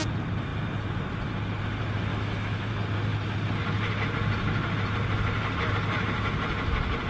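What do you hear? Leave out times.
Heavy army truck engine running with a low rumble.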